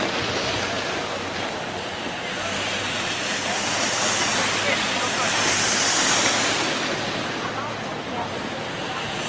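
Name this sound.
wind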